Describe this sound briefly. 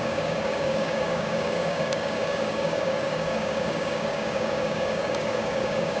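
Steady hiss with a faint constant hum, the recording's background noise.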